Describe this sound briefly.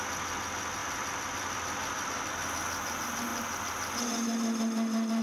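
Metal-turning lathe running, the chuck spinning with a steady hum and gear whine.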